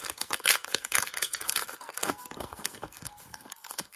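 Foil wrapper of a Pokémon trading card booster pack crinkling and tearing as it is ripped open by hand. The crackles are dense and irregular, thinning out near the end.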